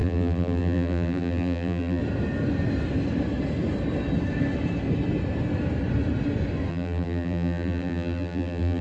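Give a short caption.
Freight train of covered hopper cars rolling past: a steady rumble of steel wheels on the rails, with faint thin high tones above it.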